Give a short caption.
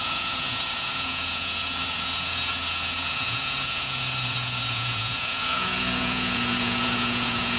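CNC milling machine cutting aluminium with a 12 mm three-flute end mill at about 4000 rpm, under a steady hiss of mist coolant.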